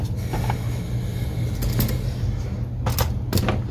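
A few light plastic clicks and taps as a small plastic piece is handled and fitted onto an Epson inkjet printer's printhead carriage, over a steady low hum.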